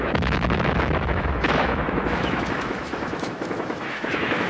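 Battle sounds: a dense clatter of gunfire over a continuous heavy rumble of explosions, with a fresh burst about one and a half seconds in.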